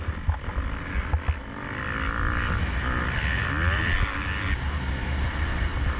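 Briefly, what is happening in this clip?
KTM 250 SX-F four-stroke single-cylinder motocross engine under racing load, revving up and backing off again and again as the throttle is opened and chopped.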